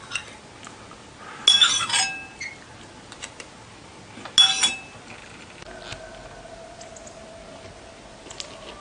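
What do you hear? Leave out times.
Tableware clinking on a round metal tray table as a meal is served: scattered sharp clinks and knocks of spoons, plates and glasses.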